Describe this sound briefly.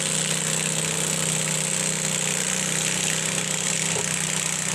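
Small garden pulling tractor's engine running steadily under load as it drags a weight-transfer pulling sled.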